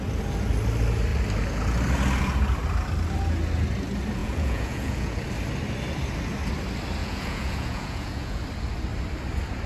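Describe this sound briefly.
City street traffic: a steady low rumble of road vehicles, with several passing by and swelling louder.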